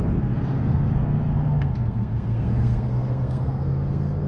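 Steady low engine hum whose pitch drifts slowly downward, with a few faint high ticks.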